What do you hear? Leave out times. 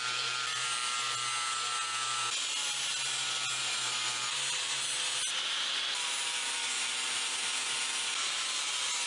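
Angle grinder with an abrasive disc grinding rust off the steel of an antique bearded axe head, a steady grinding noise over the motor's whine.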